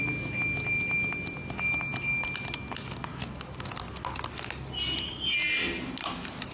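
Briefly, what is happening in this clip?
Plastic clicks of air-conditioner remote-control buttons being pressed and the remote handled, over a faint low hum.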